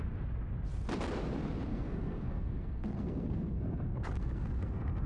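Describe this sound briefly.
Massive explosions with a continuous deep rumble, broken by several sharp blasts.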